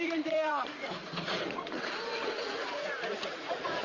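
A loud shout at the start, then a steady babble of several people's voices talking and calling.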